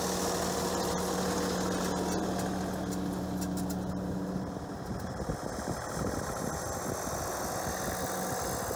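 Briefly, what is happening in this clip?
John Deere 3046R compact tractor's diesel engine running steadily while it pulls a laser-guided box grader over infield dirt.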